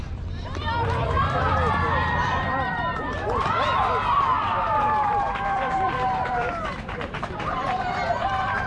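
A softball bat cracks against the ball once, just after the start. Several high voices then yell and cheer over one another for most of the rest.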